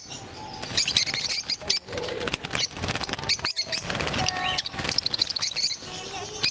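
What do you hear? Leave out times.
A cage of lovebirds chirping rapidly in high, overlapping calls, with wing flutters and sharp clicks of the wire cage as a hand reaches in to catch one.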